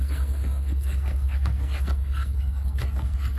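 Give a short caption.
Two dogs playing rough: panting and brief play noises with short scuffling sounds, over a steady low hum.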